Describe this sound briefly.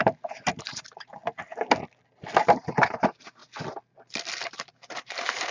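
Foil-wrapped trading card packs and their cardboard box being handled: the box is opened and the packs pulled out and stacked, a string of irregular crinkling and rustling bursts.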